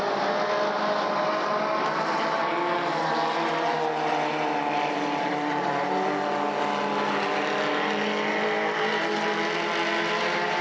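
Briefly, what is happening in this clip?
Dirt-track race cars running laps around the oval, several engine notes overlapping in a steady mix whose pitch rises and falls slightly as the cars go around.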